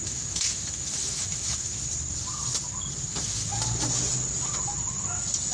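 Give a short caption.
Sharp knocks and clacks from handling bananas and a sack on a wooden table.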